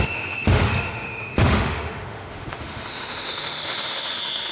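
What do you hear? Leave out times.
Fireworks.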